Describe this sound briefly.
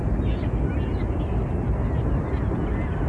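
Birds calling over a steady low rumble.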